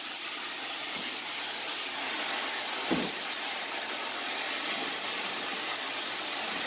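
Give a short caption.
Carpet-cleaning extractor's vacuum running, a steady high hiss of air and water being pulled through a water claw and its long hose. Two short knocks sound in the latter part.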